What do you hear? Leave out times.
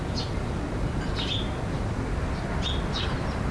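Eurasian tree sparrows chirping: about ten short, irregularly spaced chirps over a steady low background hum.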